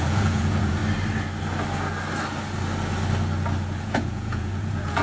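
A boat's engine drones steadily under the rushing noise of waves and wind. A few sharp knocks or rattles come in the last couple of seconds.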